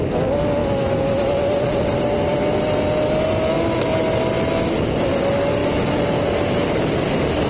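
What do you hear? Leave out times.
Off-road race truck's engine running hard under full throttle over loud wind and dirt-road noise.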